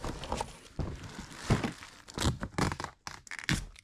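Plastic air-pillow packing crinkling and a plastic storage tote scraping and knocking against cardboard as it is worked out of a box: a busy run of irregular rustles, scrapes and knocks.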